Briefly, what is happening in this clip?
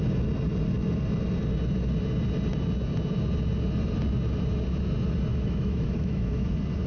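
Embraer 175's GE CF34 turbofan engines heard from inside the cabin.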